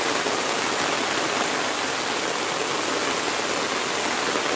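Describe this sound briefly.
Heavy rain falling steadily on an umbrella held overhead and on the surrounding leaves and grass, a dense, even hiss of drops with no letup.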